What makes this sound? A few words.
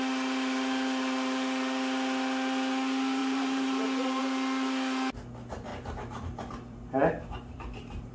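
blender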